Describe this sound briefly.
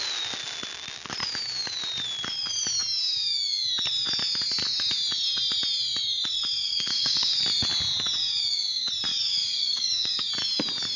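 Fireworks going off.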